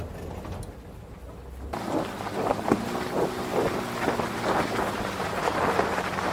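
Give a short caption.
Pickup truck driving on a dirt and gravel road: a low, steady engine hum with tyres crackling over the gravel.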